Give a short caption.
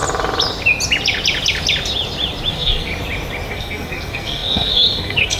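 Great spotted woodpecker drumming on a dead tree trunk.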